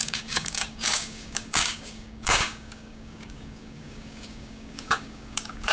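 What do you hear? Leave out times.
Kowaflex Model E 35 mm SLR camera's mechanism clicking as it is worked by hand with the back open.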